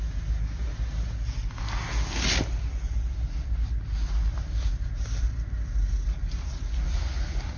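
Scratchy rustling of a hand rubbing a cat's fur, loudest for about a second one and a half seconds in, over a steady low rumble. A short rising sound comes near the end.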